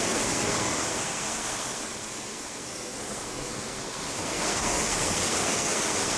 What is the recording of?
Soundscapes > Nature
250815 150205 PH Strong waves at Masasa beach binaural
Strong waves at Masasa Beach (binaural, please use headset for 3D effects). I made this binaural recording during a windy and wavy day, on a beautiful sand beach called Masasa beach, located in the south of Tingloy island, in Batangas province, Philippines. Hopefully, I found a nice place sheltered from the wind, ideal to record theses strong and big waves ! Recorded in August 2025 with a Zoom H5studio and Ohrwurm 3D binaural microphones. Fade in/out and high pass filter at 60Hz -6dB/oct applied in Audacity. (If you want to use this sound as a mono audio file, you may have to delete one channel to avoid phase issues).
ambience, atmosphere, beach, big, binaural, coast, crashing, field-recording, island, ocean, Philippines, sand, sea, seaside, shore, soundscape, splash, splashing, strong, surf, surfing, tingloy, water, waves